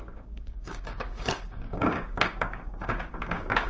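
Tarot cards being shuffled by hand: a run of quick papery slaps and rustles, a few a second, as the deck is worked while waiting for cards to come out.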